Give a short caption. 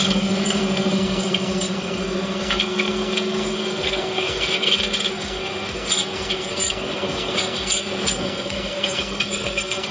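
John Deere 8430 tractor's PowerTech 9.0-litre six-cylinder turbo diesel roaring at full throttle under heavy load, pulling a subsoiler's shanks deep through the ground, with a high turbo whine.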